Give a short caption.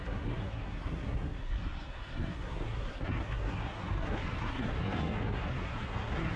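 Strong, gusty wind blasting across the microphone in a mountain rainstorm, a loud steady rush.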